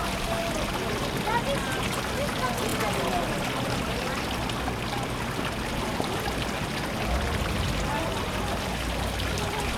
wiesbaden, kochbrunnenplatz: fountain - the city, the country & me: fountain
the city, the country & me: may 6, 2016